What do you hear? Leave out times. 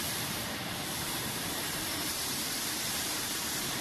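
Sidel SBO 10 rotary stretch blow-moulding machine running at production speed.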